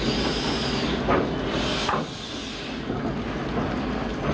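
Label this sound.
steam locomotive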